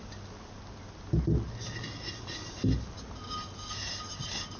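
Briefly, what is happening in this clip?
Frosted glass lamp shade handled and turned by hand.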